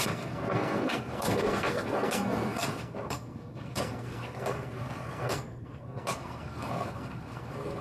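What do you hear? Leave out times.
Two Beyblade Burst spinning tops, Epic Evipero and Lost Luinor, clashing in a plastic stadium: sharp clicks as they strike each other and the stadium floor.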